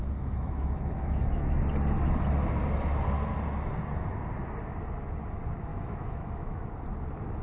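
Road traffic ambience: a steady low rumble of vehicles with a faint hiss over it. It swells a little around two seconds in, and starts and cuts off abruptly.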